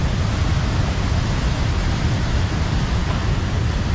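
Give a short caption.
A mountain river rushing over rocks in whitewater rapids: a loud, steady rushing noise with a deep low end.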